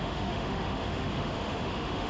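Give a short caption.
John Deere combine running with its header and cross auger turning: a loud, steady machine noise close by that does not change.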